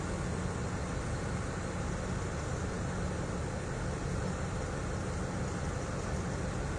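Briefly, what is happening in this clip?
Alsthom (ALS) diesel-electric locomotive standing with its diesel engine idling: a steady, even low hum.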